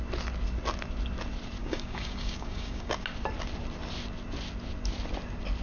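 Eating sounds: a person chewing a mouthful, with scattered light clicks of wooden chopsticks and a spoon against the rice plate and glass bowl, one sharper click about three seconds in.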